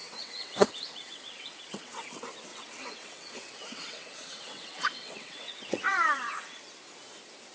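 A child's short, high-pitched shout falling in pitch about six seconds in, with a single sharp knock a little under a second in. Birds chirp faintly in the background.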